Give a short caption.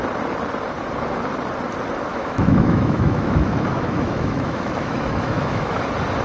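Heavy rain pouring down, a dense steady hiss.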